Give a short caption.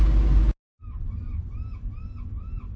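Steady low rumble inside a motorhome's cab, which cuts off abruptly.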